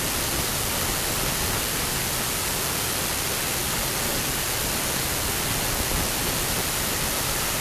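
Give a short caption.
Steady, unchanging hiss of static noise, even across high and low pitches, with no other sound.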